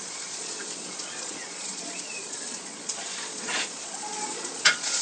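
Steak sizzling steadily on a hot gas grill's grate, with a few sharp pops. The sizzle grows louder near the end.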